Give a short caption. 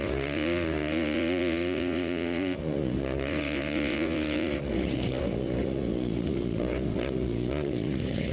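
Pit bike engine revving hard during a motocross lap, heard from a helmet camera. Its pitch climbs and drops again and again as the rider opens and closes the throttle.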